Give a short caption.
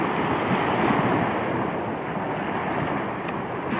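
Small waves lapping and washing onto a sandy beach, with wind buffeting the microphone.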